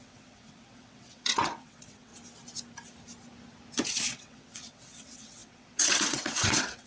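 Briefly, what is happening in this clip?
Kitchen knife knocking on a wooden cutting board as soft dough is handled and cut into pieces: scattered single knocks and brief scrapes.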